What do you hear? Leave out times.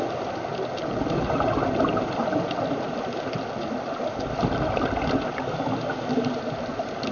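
Scuba regulator heard underwater.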